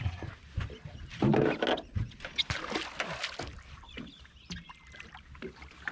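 Water splashing and sloshing, with a few knocks against the boat hull, as a barramundi is held in the water at the boat's side and released; the loudest splashing comes about one and a half seconds in and again a second or so later.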